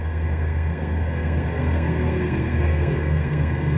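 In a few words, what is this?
plastic toy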